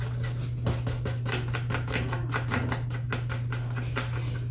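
Cat clawing a corrugated cardboard scratching pad: a quick run of scratchy ticks that stops about three and a half seconds in. A steady low hum sits underneath.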